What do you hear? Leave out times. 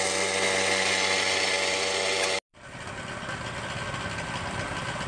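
Walk-behind concrete saw.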